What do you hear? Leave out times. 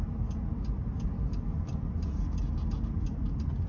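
In-cabin road and engine noise of a 2001 Nissan Maxima GLE driving: a steady low rumble.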